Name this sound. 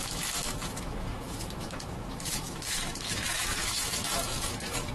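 card pack wrapper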